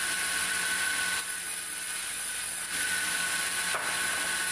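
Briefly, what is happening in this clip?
Large vertical band saw running with a steady high whine while it rips through a wooden board.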